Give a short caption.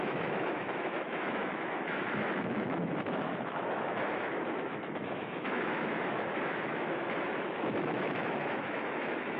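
Dense, continuous battle gunfire: machine-gun and rifle shots running together into an unbroken rattle.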